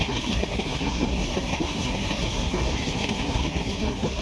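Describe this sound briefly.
Passenger train of LHB coaches rolling past on the adjacent track.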